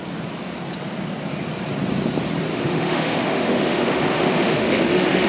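Racing go-kart engines buzzing at speed, several karts at once, growing louder from about one and a half seconds in as they come closer.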